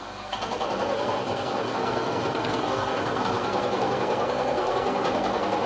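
Maho MH400E CNC mill running a 100 mm Sandvik insert face mill with three inserts. About half a second in it bites into the cast iron block and cuts steadily at a 2 mm depth, a fast even pulsing of insert strikes over the spindle's hum.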